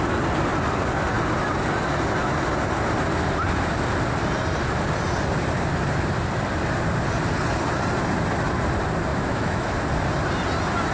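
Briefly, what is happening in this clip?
Ocean surf washing over a rocky shore: a steady rushing noise.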